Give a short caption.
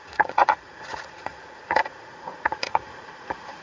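Irregular sharp clicks and knocks, some in quick clusters.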